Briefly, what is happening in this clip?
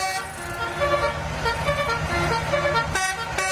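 Fuel tanker truck's horn tooting a quick run of short notes at changing pitches, over the steady low running of its engine.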